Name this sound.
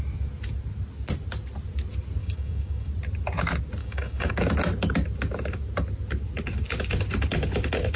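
laptop parts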